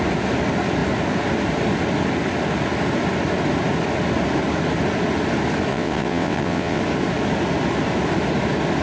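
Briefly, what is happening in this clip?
Waterfall: a steady, loud rush of falling water, unbroken throughout.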